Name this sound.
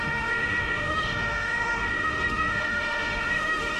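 siren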